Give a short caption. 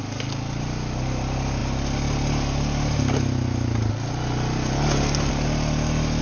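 ATV engine running under way, its note rising and falling as the throttle is worked, with scattered clicks and knocks from the trail under the wheels.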